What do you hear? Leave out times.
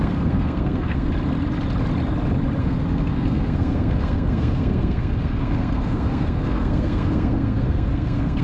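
Outboard motor of a small aluminium boat running steadily at low speed, a continuous low drone with no change in pitch.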